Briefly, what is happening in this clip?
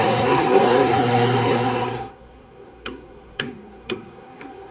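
A drilling machine's spindle running steadily while a drill bit bores a hole through a collar.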